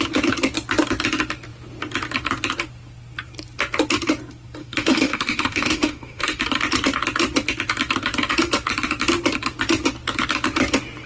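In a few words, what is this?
keyboard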